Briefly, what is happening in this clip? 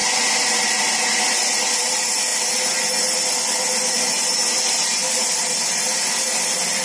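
Sawmill saw machinery running steadily: a constant machine hum with a hissing edge that does not change.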